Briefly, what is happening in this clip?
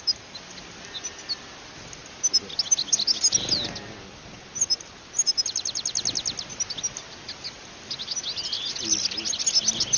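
Small songbirds chirping and twittering.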